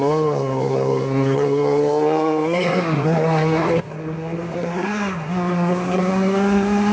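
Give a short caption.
Renault Megane Coupe rally car's engine revving hard, its pitch climbing and dropping in short steps.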